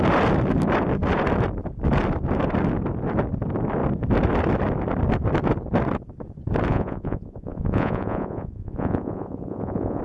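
Wind gusting across the built-in microphone of a Canon SX50 camera: a low noise that swells and drops unevenly every second or so.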